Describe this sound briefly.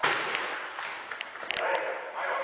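Table tennis rally.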